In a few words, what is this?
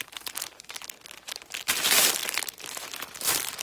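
plastic bag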